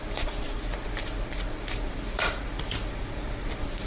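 A tarot deck being shuffled by hand: a run of soft, irregular card flicks and snaps, with one sharper snap a little past halfway.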